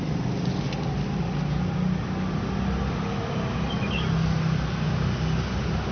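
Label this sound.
motor hum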